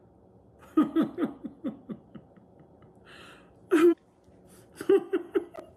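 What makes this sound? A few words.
laughter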